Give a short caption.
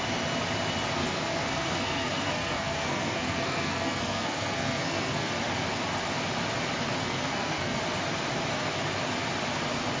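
WashTec SoftWash rollover car-wash gantry running as the program starts: a steady machine noise with a steady whine.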